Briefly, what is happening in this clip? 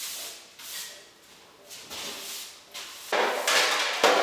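Push broom sweeping a ceramic tile floor.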